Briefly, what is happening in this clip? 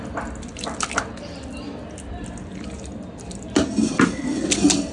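Spoon or spatula tapping and scraping against a metal cooking pot while rice and chicken masala are layered and stirred: irregular sharp clicks in two spells.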